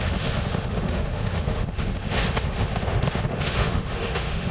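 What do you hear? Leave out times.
Freight train of tank cars rolling past close by: a steady rumble of steel wheels on rail.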